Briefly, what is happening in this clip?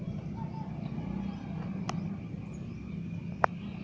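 Outdoor ambience.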